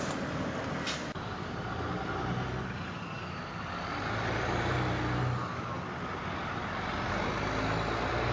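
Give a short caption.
Semi-truck diesel engines running as the rigs pull away, the engine note rising and falling through the gears.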